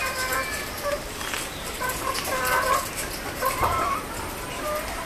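Domestic chickens clucking faintly, short calls scattered throughout.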